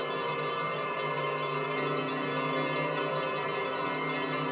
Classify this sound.
Sound effects > Other mechanisms, engines, machines